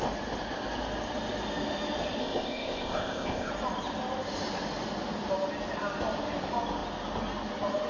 Copenhagen main station, silence before travelling
There is a clear moment of deepest inner silence before stepping on a train, a moment of contemplation about what you leave behind and a moment of greatest curiosity of what you will find along the way.